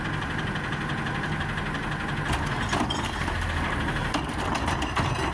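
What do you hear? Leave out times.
Garbage truck engine running and being revved hard.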